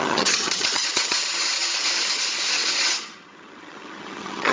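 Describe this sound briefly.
MIG welder tacking a steel gusset onto a roll cage tube: two bursts of arc crackle with sudden starts and stops.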